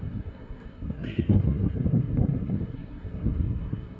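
Air blowing from the outlet of a running Carrier split-type air conditioner's indoor unit onto a phone microphone held close to the vent: a fluctuating low rumble of wind buffeting, strongest in the middle.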